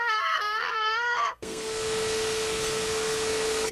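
A child's voice wailing with a wavering, drawn-out pitch, like mock crying, for about a second and a half. It is then cut off by a loud burst of static-like hiss with a steady tone underneath, which stops abruptly just before the end.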